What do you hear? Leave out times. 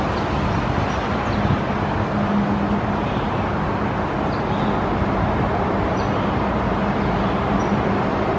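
Steady background traffic noise with a low hum running under it; no pecking stands out.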